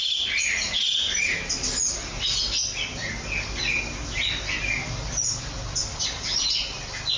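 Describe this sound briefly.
Greater green leafbird (cucak ijo) singing a long, rapid run of varied chirps and whistles, with a few short lulls.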